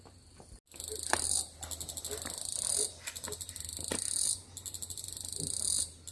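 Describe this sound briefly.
Insect calling.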